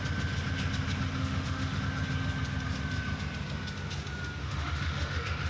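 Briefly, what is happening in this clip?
Freight train passing close by.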